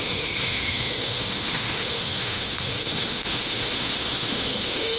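Fish sizzling as it roasts over a wood campfire: a steady frying hiss with two sharp pops from the fire around the middle.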